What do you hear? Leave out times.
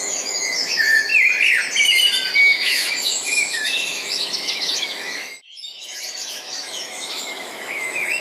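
A dense chorus of many small birds chirping and trilling at once.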